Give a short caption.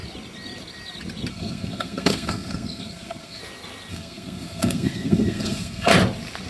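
Handling noise from close to the model: scattered knocks and clicks.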